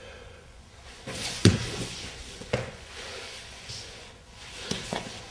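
A dancer's body falling, kneeling and rolling on a bare floor, with his lead-coated gloves and shoes striking it: scattered dull thumps and knocks over soft rustling. The loudest thump comes about one and a half seconds in, another about a second later, and a few quick knocks near the end.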